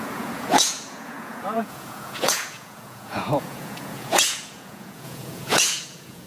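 Golf drivers striking balls off the tee, four separate shots each with a sharp crack, spaced about one and a half to two seconds apart.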